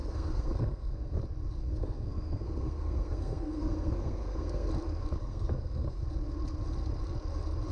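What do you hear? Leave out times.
Wind buffeting the microphone of a camera mounted on a moving road bike, with tyre and road noise: a heavy, steady low rumble.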